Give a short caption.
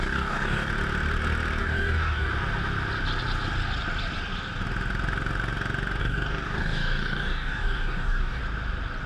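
Go-kart engine running continuously on a lap, heard from on board the kart; the level dips slightly a few times, as when easing off for corners.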